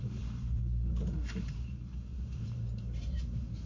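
Low, steady rumble inside a descending aerial ropeway gondola cabin, with a few light clicks and rattles about a second in and again near three seconds.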